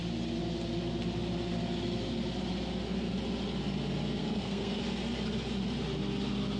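Front-wheel-drive dirt-track race cars running at speed, a steady drone of engines.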